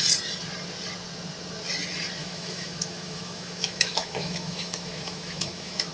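Silicone spatula stirring a thick yogurt and spice marinade in a bowl: faint wet scraping with a few light clicks and taps against the bowl, over a low steady hum.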